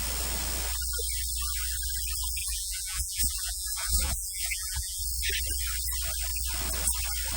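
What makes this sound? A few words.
mains hum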